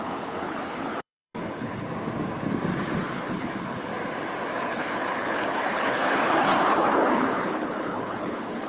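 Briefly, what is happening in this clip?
Siemens Combino light-rail trams running on street track.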